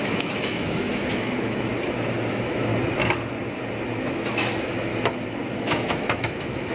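Steady mechanical hum of a shop's cooling equipment, with a few light clicks and knocks about three seconds in and again near the end.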